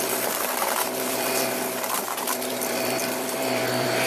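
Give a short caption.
Shark upright vacuum cleaner running with a steady hum over carpet while it sucks up star-shaped confetti and other small crunchy debris, which crackles and rattles up through the machine. The rattling gets louder in short surges as it passes over piles.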